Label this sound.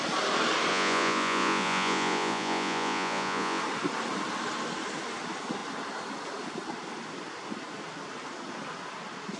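ambient noise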